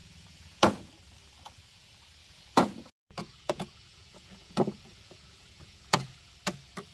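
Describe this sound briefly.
Chopping with a blade, sharp single strikes.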